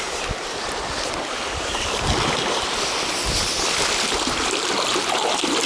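Sea water washing and lapping against rocks, with gusts of wind buffeting the microphone in a few low thumps.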